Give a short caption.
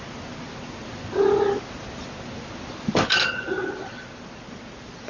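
A cat meowing several times in short separate calls.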